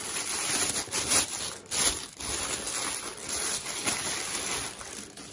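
Plastic bubble-wrap bag crinkling as hands pull it off a camera lens, an irregular crackle that fades near the end.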